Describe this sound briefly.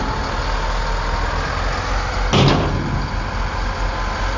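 Heavy dump truck's diesel engine running with a steady low rumble.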